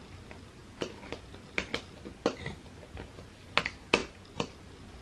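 Scattered sharp clicks and crackles of food being handled in a clear plastic takeout tray, about eight in all, most of them bunched in the middle.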